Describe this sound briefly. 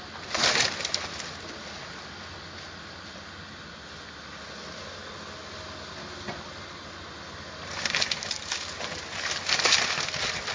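John Deere excavator's diesel engine running steadily while its bucket and thumb dig into a pile of house demolition debris, wood and sheet metal cracking and crashing.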